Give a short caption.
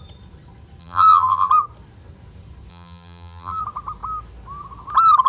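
Male zebra dove (perkutut) giving its 'kerot' call, the rolling coo of a bird in breeding condition: phrase after phrase of rapid staccato notes with short gaps between, some phrases much louder than others.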